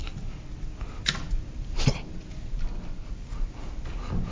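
Pause in a talk at a podium microphone: steady low room hum with two short, faint clicks about one and two seconds in.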